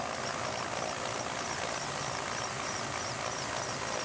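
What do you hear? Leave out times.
Helicopter in flight, heard from on board: a loud, steady engine and rotor noise with a fast, even flutter in the high range.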